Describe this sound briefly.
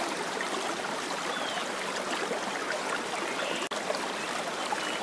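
Shallow rocky creek running steadily, its water spilling over stones in a small riffle into a pool.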